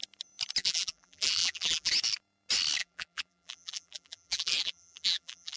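Swiftlet lure call ('suara tarik'): bursts of rapid, high twittering chirps about half a second to a second long, with quick clicking between them. It is the kind of recording played from swiftlet houses to draw the birds in.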